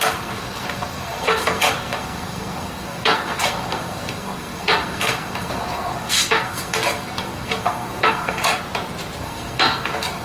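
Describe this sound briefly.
20-ton hydraulic bottle jack on a shop press being pumped by hand.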